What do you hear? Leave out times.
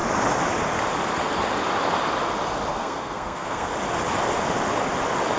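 Small sea waves washing and breaking close to the microphone.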